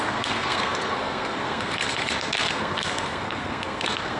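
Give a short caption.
Clear plastic packaging crinkling and rustling in the hands as items are lifted out of a cardboard box, in scattered bursts of crackles over a steady hiss.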